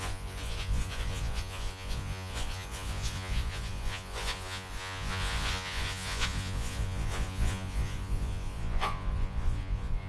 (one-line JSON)
{"title": "Rezerwat Morasko, Meteorytowa road - bumpy ride", "date": "2015-05-24 12:35:00", "description": "two bikes bouncing and clanking on a road made of uneven concrete slabs full of holes and bumps.", "latitude": "52.48", "longitude": "16.89", "altitude": "122", "timezone": "Europe/Warsaw"}